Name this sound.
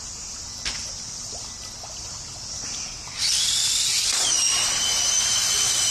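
RC truck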